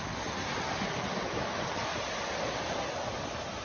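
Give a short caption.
Sea surf.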